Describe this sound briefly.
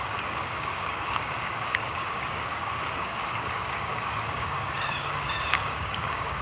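Steady rain falling on a creek's surface and the surrounding foliage, a constant hiss with occasional sharp drip clicks.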